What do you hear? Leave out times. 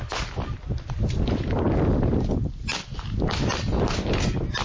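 Dan Wesson PM-9 1911 pistol in 9mm firing in rapid strings, often in quick pairs, with short pauses between strings.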